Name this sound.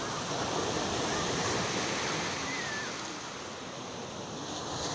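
surf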